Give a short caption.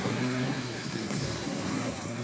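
Cocotaxi's small motor running while the open taxi rides in city traffic.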